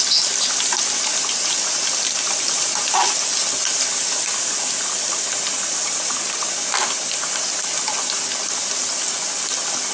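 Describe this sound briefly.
Sweet potato fries sizzling in hot oil in a small saucepan, the sizzle growing gradually fainter.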